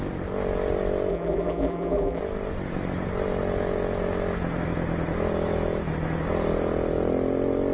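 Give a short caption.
Motorcycle engine under way, accelerating in repeated surges.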